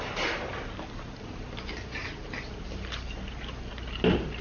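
Hot sauce bottle set down on the table with a single sharp knock near the end, after a few seconds of faint small clicks and rustles at the table.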